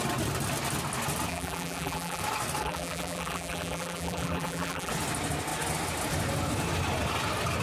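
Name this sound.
car engine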